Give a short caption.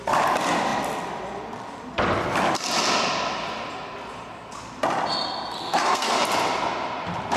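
Racquetball rally: about seven sharp cracks of the ball off racquets and court walls, each ringing on in the enclosed court's echo.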